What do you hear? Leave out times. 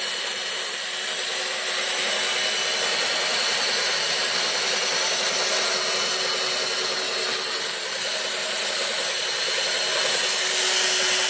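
Heavy electric drill motor running steadily, turning a boring bar through a universal-jointed shaft to line-bore the worn cast-iron bull gear bearing bores of a windmill head, a steady whine throughout.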